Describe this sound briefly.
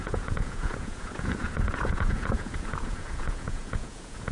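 Mountain bike clattering over a rough, rocky dirt trail: a dense run of irregular knocks and rattles from the bike and its tyres striking stones and ruts.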